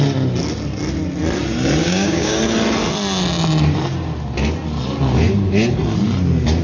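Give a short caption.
Several engines revved up and down over and over, the revs often overlapping.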